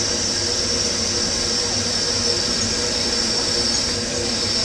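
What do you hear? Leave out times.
LMS Stanier Black Five steam locomotive No. 5428 standing at the platform with steam escaping from it in a steady hiss, over a low, even rumble.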